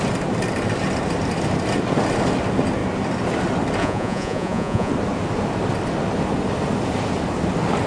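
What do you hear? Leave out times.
Wind buffeting the microphone over a steady low rumble of ships moving through sea ice, with brief crackling now and then.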